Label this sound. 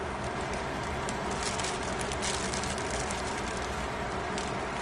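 scissors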